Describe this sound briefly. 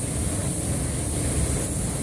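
Compressed-air paint spray gun hissing steadily as paint is sprayed, the hiss cutting out briefly several times as the trigger is let go, over a steady low rumble.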